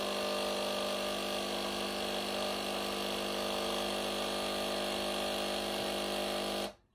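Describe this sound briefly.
Nespresso Inissia capsule machine's vibratory pump running as it brews an espresso.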